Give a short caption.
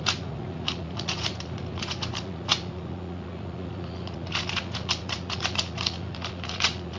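Plastic 3x3 Rubik's cube being turned rapidly by hand in a speed solve: quick runs of clicking and clacking as the layers snap round, with short pauses between move sequences, over a steady low hum.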